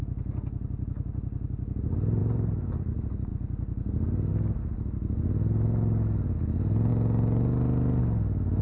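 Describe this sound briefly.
Yamaha RMAX side-by-side's 999 cc parallel-twin engine idling steadily.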